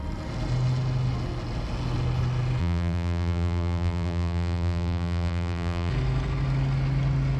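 Lake passenger boat's engine running with a steady low hum as the boat pulls away from the pier, over a steady hiss.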